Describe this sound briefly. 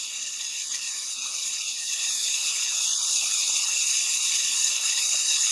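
Carrot, burdock root, lotus root and soybeans sizzling in oil in a frying pan, the sizzle building up steadily from near silence as the oil heats.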